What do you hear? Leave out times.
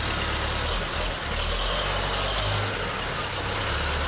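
T-40 tractor's air-cooled two-cylinder diesel running steadily, loud, just brought back to life after standing about four months.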